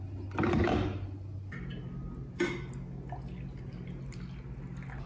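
Electric drip coffee maker with a short, loud burst of gurgling about half a second in. About halfway through, a single sharp clink of the glass carafe follows, then coffee is poured from the carafe into a ceramic mug.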